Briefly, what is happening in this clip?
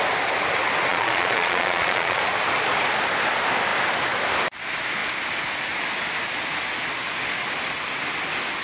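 Shallow mountain stream rushing and splashing over rocks, a loud steady rush.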